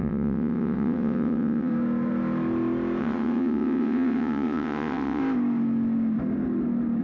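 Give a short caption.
Street stock race car's V8 engine heard from inside the cockpit under racing load.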